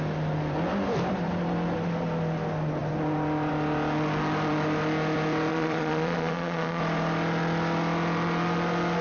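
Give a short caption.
Saab 900 race car's turbocharged four-cylinder engine heard from inside the cabin, running steadily at high revs for a long stretch.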